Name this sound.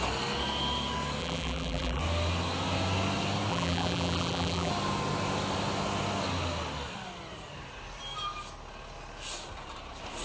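garbage truck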